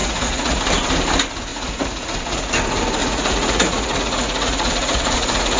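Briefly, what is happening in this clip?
Mitsubishi Canter 125's four-cylinder diesel engine idling with a steady clatter. The idle is uneven and shakes the engine, a sign of the fuel and valve settings the truck is in for, alongside its lack of power.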